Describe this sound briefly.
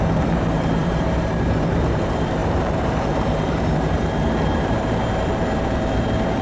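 Helicopter turbine and rotor noise heard from inside the cabin with the side door open.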